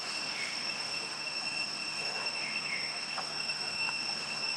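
Steady high-pitched drone of cicadas, with a few short squeaks and a sharp click at the start.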